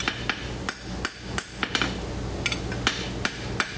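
Hand hammer forging a red-hot steel tong blank on an anvil: about a dozen sharp blows, roughly three a second and unevenly spaced, each with a short metallic ring.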